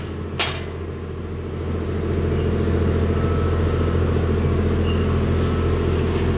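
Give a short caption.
A steady engine hum from idling machinery, with a few sharp knocks of concrete paving stones being set by hand.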